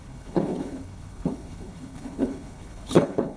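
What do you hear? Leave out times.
Soft copper tubing rubbing, scraping and clinking against a metal propane cylinder as it is wound into a tight coil, with irregular knocks on the wooden tabletop.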